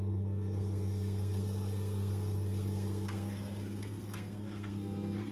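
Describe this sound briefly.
Komatsu PC200 hydraulic excavator's diesel engine running steadily with a low drone while it digs, with scrapes and rattles of gravel as the bucket works the pile.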